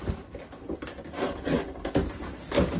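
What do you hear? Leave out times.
Cardboard shipping box being handled and opened: scraping and rustling of the flaps and packing tape, with a string of sharp knocks.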